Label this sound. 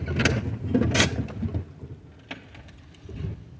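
handling noise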